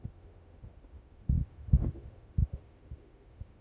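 A handful of dull, low thumps and knocks from handling, the loudest about one and a half and two seconds in, with smaller ones near the end.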